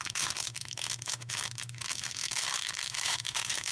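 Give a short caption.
Thin plastic wrapper crinkling and tearing as fingers peel it open, a dense run of crackles, over a steady low hum.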